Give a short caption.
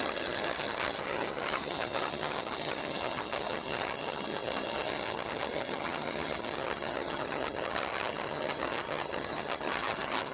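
Yamaha RX-series two-stroke single-cylinder motorcycle engine running steadily at cruising speed, its pitch drifting only slightly, with wind rushing past the microphone.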